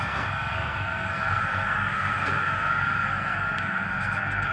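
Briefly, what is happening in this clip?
Radio-controlled CAT compact track loader running its drive and hydraulics.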